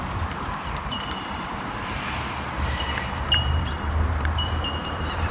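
Birds calling with short, high whistled notes, repeated several times, over a low rumble and scattered faint ticks.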